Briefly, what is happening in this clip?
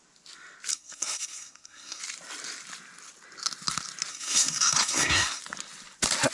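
Hands working a fish out of a nylon gillnet at an ice hole, with soft crunching of snow and slush and scattered clicks.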